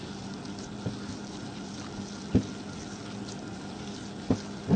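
A hand mashing and kneading soft nankhatai dough in a glass bowl, with a few dull knocks, one about two and a half seconds in and three close together near the end. A steady low hum runs underneath.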